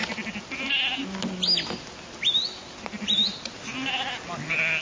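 A flock of sheep bleating repeatedly while they are driven by a working sheepdog. About one and a half seconds in come three short, high whistled notes that rise and fall, each under half a second long, along with a few sharp clicks.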